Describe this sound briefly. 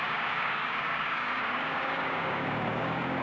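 Steady airport ramp noise: the engines of ground service vehicles and aircraft machinery running together as a constant roar.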